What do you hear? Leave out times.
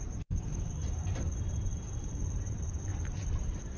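A cricket trilling steadily with a fast, even pulse, over a low rumble, with a few faint taps as pieces of fried fish are laid into the simmering gravy in a steel wok.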